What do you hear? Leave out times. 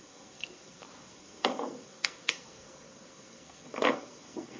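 Kitchen handling noises from a saucepan and utensils: a few scattered knocks and sharp clicks.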